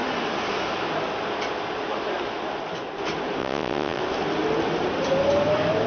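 Electric traction motor of a trolleybus, heard from inside the bus, whining as the bus picks up speed. The whine rises steadily in pitch from about three and a half seconds in, over a steady hiss from the wet road.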